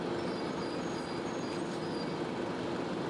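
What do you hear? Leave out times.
Onboard sound of a 1998 Nova Bus RTS transit bus under way: its Detroit Diesel Series 50 four-cylinder diesel and Allison transmission running steadily under the air-conditioning noise.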